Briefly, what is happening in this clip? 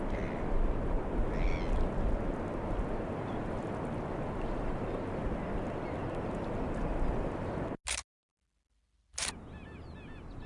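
Outdoor field-recording ambience: a steady noisy wash with a few faint chirps.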